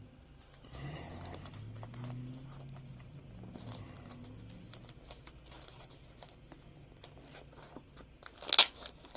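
Plastic packaging crinkling as a sealed documentation packet is handled, with two loud sharp crackles near the end, about a second apart.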